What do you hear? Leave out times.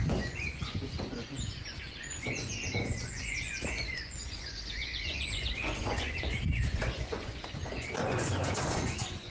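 Small birds chirping over outdoor background noise.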